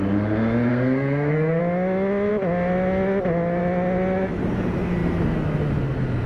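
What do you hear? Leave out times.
Motorcycle engine pulling away and accelerating.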